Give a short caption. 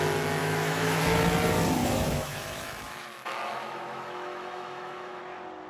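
Drag race car engines at full power, loud and steady.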